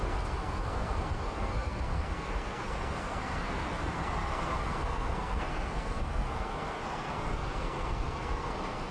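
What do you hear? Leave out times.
Steady loud roar and rumble of airport ramp noise from aircraft and ground vehicles on the apron.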